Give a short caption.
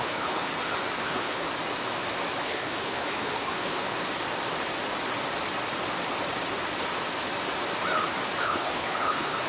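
Small waterfall pouring over granite ledges into a pool: a steady rush of falling water.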